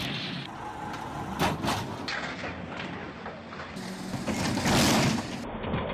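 Heavy machinery noise with several loud crashes and booms, the sound cutting abruptly from one recording to the next.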